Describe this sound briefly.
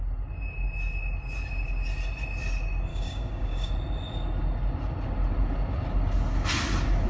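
A lashup of diesel freight locomotives approaches and passes at close range on a curve, its engines rumbling louder as it draws level. Steel wheel flanges squeal against the rail in thin, high, held tones.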